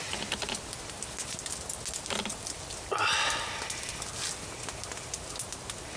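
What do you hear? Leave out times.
Spruce-wood campfire crackling faintly, with a few sharp pops, irregular and sparse.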